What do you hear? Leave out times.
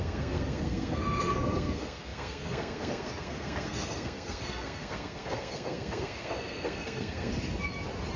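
Freight cars rolling across a steel girder railway bridge: a loud, steady rumble of wheels on rail, with short high wheel squeals now and then.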